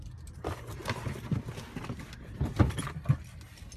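Scattered knocks, clicks and rustling of things being handled and moved about inside a pickup truck cab, with the sharpest knock near three seconds in.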